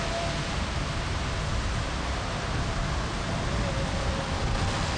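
Wind buffeting the microphone over a steady hiss of rain and wet road.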